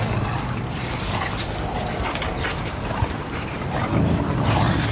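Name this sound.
dog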